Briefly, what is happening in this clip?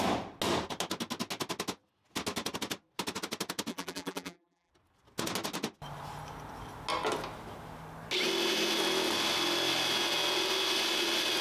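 Cordless power tools at work on aluminium diamond plate and angle trim, an impact driver driving screws among them. Several separate runs.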